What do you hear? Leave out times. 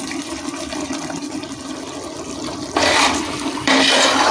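Chicken and masala paste being stirred in a large cooking pot, the spoon scraping and knocking against the pot now and then over a steady frying sizzle. The masala is being fried until its raw smell is gone.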